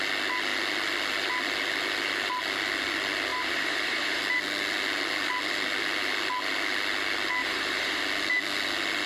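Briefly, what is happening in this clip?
Shortwave radio tuned to a time-signal station on 15000 kHz.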